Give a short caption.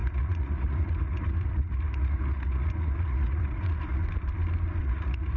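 Wind buffeting and road vibration on a bicycle's seat-post-mounted GoPro Hero 2 while riding.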